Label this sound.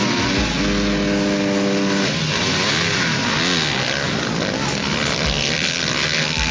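motorcycle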